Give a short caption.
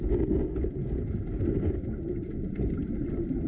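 Steady, muffled low rumble of water noise picked up by a GoPro inside its underwater housing, with a few faint clicks.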